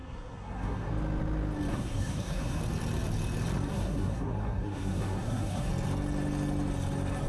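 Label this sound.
construction machinery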